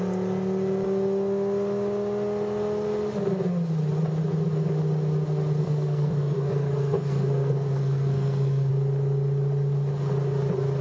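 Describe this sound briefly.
Dodge Viper GTS's 8.0-litre V10 running at part throttle, heard from inside the cabin.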